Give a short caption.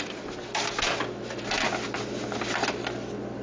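A few sharp knocks and clicks at irregular moments over a steady low hum.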